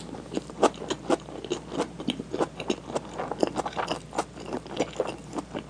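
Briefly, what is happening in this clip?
Close-miked biting and chewing of a convenience-store vegetable sandwich, the crisp leafy greens crunching in quick clicks.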